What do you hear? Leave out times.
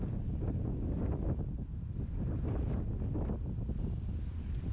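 Strong gusty wind buffeting the microphone: a constant heavy low rumble, with louder hissing gusts swelling in and out.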